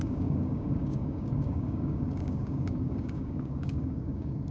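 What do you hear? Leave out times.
Car driving along a road, heard from inside the cabin.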